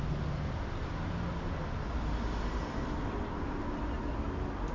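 Street traffic: cars driving past with a steady rumble of engines and tyres, and a low engine hum from a nearby vehicle that fades out about one and a half seconds in.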